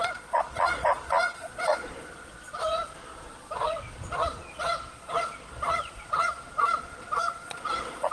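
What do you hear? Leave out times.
Turkey yelps.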